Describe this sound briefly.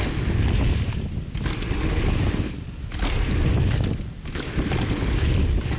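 Wind buffeting the microphone over the steady rumble of mountain bike tyres rolling down a flow trail, with brief knocks and rattles scattered through it.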